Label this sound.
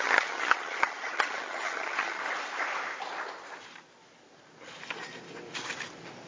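applause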